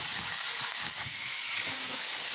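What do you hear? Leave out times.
Angle grinder grinding a spring-steel knife blade held in a vise: a loud, harsh grind over the motor's steady whine.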